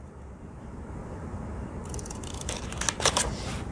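Scissors snipping off overhanging washi tape at the edge of a paper page, a few short crisp cuts with light paper rustle in the second half.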